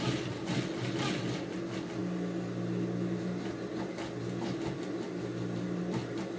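Flat-bed straight-stitch sewing machine running, its motor humming steadily with faint stitching ticks as it sews a seam along the fabric's edge.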